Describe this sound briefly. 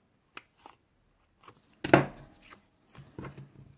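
Hand-held corner rounder punch snapping shut as it cuts the corners of paper cards.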